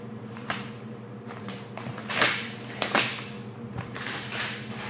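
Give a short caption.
A sheet of vinyl wrap film, trimmed with scissors and pulled away, rustling and snapping in several short bursts.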